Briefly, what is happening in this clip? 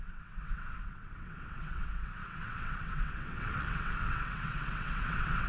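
Wind rushing over an action camera's microphone as a skier runs down a piste, with skis scraping on the packed snow.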